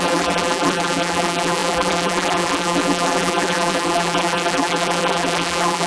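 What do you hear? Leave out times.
Loud, steady rush of whitewater rapids, heavy water pouring over and between boulders, unchanging throughout.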